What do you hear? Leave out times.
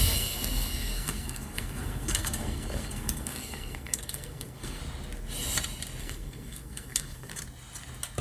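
Hands handling thin insulated wires and plastic computer-fan frames: scattered small clicks, taps and rustles as wire ends are gathered and twisted together.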